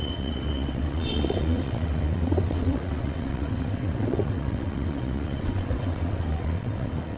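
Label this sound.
pigeon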